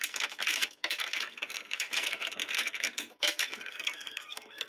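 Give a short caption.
Rapid, dense clattering and knocking of wooden fingerboard ramps and obstacles being picked up and set down on a wooden table, sped up in a time lapse.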